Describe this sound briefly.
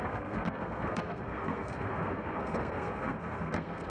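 Distant series of dynamite blasts on a mountainside.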